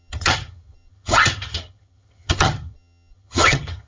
Sound effects > Objects / House appliances
Rope - Quick snatch
A rope that makes a whip-like noise. * No background noise. * No reverb nor echo. * Clean sound, close range. Recorded with Iphone or Thomann micro t.bone SC 420.